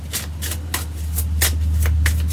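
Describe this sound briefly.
A deck of tarot cards being shuffled by hand: a long run of quick card snaps and riffles. A low hum runs underneath, swelling and fading.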